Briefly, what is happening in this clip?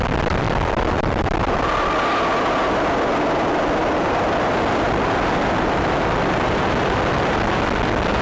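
Kart engine running hard at track speed, heard loud and close from a camera mounted on the kart, with the steady rush of air over the microphone.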